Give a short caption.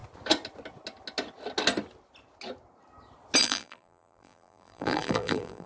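Irregular metal clanks, knocks and scrapes from a rusty steel hand screw press being unscrewed and taken apart, its crossbar and pressing plate lifted off after a beeswax slumgum pressing.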